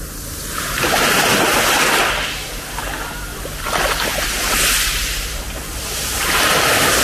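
Small sea waves breaking and washing up a fine-pebble beach in three surges of foamy hiss, the last and loudest near the end.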